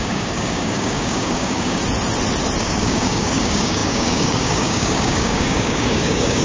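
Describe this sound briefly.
The Bhairavi river rushing over rocks in a series of small falls into the Damodar: a steady rush of white water that grows slowly louder.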